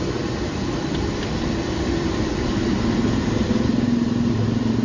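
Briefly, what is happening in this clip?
Metal spatula scraping and tossing rice and noodles in a wok over a gas burner, under a steady low hum that is the loudest sound throughout.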